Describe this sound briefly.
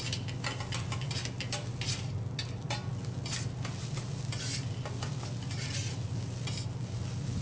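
Steel spatula and fork scraping, chopping and tapping kimchi fried rice on a teppanyaki griddle, a fast run of clicks and scrapes over a sizzle.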